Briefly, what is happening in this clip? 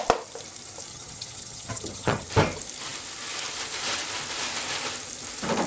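A lump of fat melting and sizzling in a hot nonstick frying pan.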